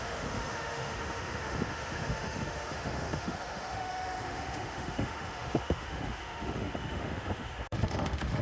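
A modern John Deere utility tractor's diesel engine running steadily under load while pulling a reversible plough. About seven and a half seconds in, the sound cuts abruptly to a louder, more uneven engine beat from a vintage two-cylinder John Deere tractor.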